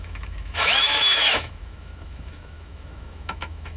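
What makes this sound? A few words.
drill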